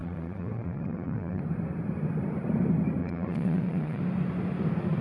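A steady low engine drone under a wash of outdoor noise, swelling slightly about three seconds in.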